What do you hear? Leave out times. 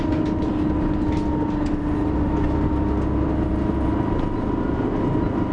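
Dennis Trident double-decker bus engine and drivetrain heard from the upper deck while the bus is under way.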